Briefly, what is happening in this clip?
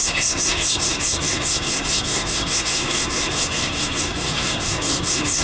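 Hand sanding of a machete with sandpaper.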